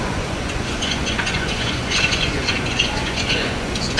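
Light, irregular clinking and rattling of glassware and bar tools as a cocktail is made behind a bar, with one sharper clink about three seconds in.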